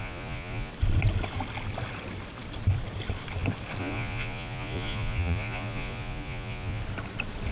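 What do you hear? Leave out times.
Kayak being paddled across flat calm water: double-bladed paddle strokes swishing and dipping through the water, with a few dull low thumps.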